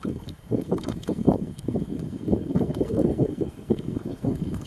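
Hands sloshing and splashing through shallow muddy water while groping for fish, a quick irregular run of small splashes.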